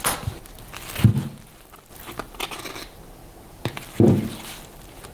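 Food handling: a squeeze bottle sputtering sauce, then a fork digging into crispy loaded fries in a cardboard tray, with crinkling and crunching and two dull thumps, the louder one about four seconds in.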